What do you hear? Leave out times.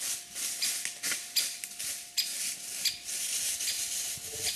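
Footsteps crunching through dry fallen leaves and twigs, with irregular crackles and rustling as branches of a windfall are pushed through.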